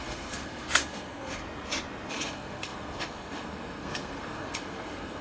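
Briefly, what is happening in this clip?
Ink pen scratching and tapping on drawing paper in short, irregular strokes, with a few sharper clicks among them, over a steady room hiss.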